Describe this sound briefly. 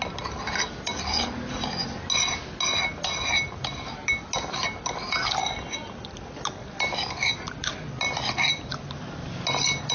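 A metal spoon clinking and scraping against a bowl of pap while someone eats: irregular light taps, each with a short ring, coming in small clusters.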